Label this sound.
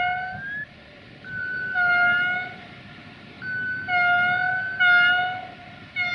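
train horn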